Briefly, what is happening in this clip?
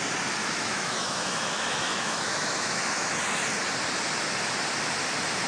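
Water rushing over a dam spillway and down a small rocky waterfall below it, running high after recent rains: a steady, even rush of falling water.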